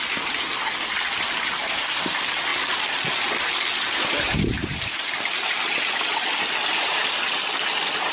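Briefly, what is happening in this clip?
Water trickling and splashing steadily over rocks.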